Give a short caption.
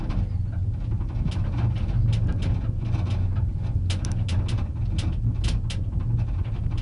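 Steady low rumble and hum of a moving gondola cabin, with irregular light clicks and rattles throughout.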